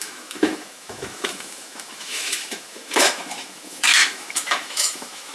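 Light knocks and clinks of ink jars and pots being handled on the studio bench, with two louder sharp knocks about two and a half and three and a half seconds in.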